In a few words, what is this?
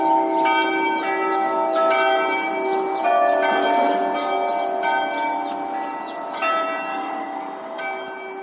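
church bell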